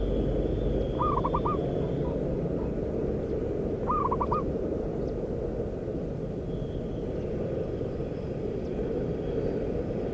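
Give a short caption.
Zebra dove (perkutut) cooing.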